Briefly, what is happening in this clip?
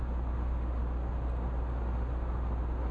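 Cessna 172's single piston engine and propeller droning steadily, heard inside the cabin with airflow noise, on final approach.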